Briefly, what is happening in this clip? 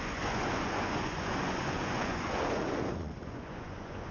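Wind rushing over a handheld camera's microphone during a tandem parachute canopy ride: a loud, steady roar that gusts up and down.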